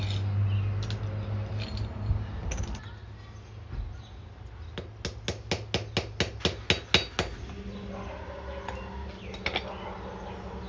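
Hand tools working on a steel shifter linkage as it is taken apart, making scattered metallic clicks and taps. A little after halfway comes a quick even run of about a dozen sharp metal clicks, about five a second.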